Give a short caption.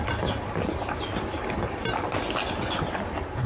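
Close-miked mukbang eating sounds: wet chewing and irregular sharp lip and tongue smacks.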